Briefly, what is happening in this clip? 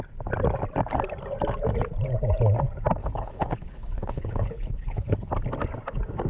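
Sea water splashing and gurgling around a camera dipped in and out of the water at a boat's side, with irregular knocks and a steady low rumble.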